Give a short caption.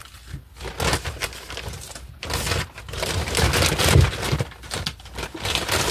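Plastic packaging, grey poly mailer bags and zip-lock bags, rustling and crinkling as it is handled and moved. It comes in irregular bursts.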